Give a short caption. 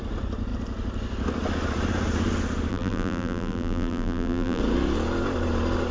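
Yamaha Ténéré 700's parallel-twin engine ridden hard off-road, its pitch climbing and falling again and again as the throttle is opened and closed.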